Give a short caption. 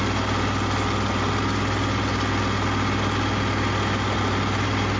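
A heavy diesel engine idling steadily, with an even low hum that does not change.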